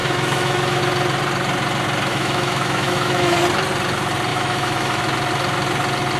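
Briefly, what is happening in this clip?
John Deere 5075E tractor's diesel engine idling steadily.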